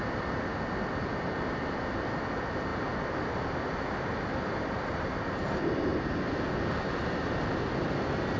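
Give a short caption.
Electric motor and propeller of a Drifter ultralight RC model plane in flight, picked up by the small onboard keychain camera: a steady rush of wind and propeller noise with a faint steady motor whine.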